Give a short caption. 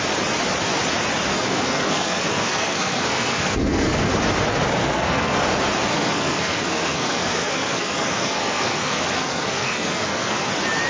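A steady rushing noise like heavy surf or downpour.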